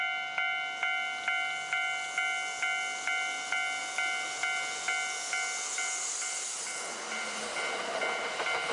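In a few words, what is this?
crossing bell and train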